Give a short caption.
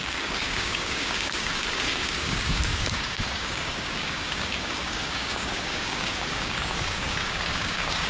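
Steady hiss of rain with scattered sharp ticks of drops, heard while cycling along a wet path, over a low rumble from the ride.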